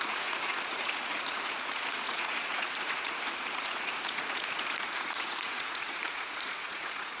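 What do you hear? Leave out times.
Audience applauding.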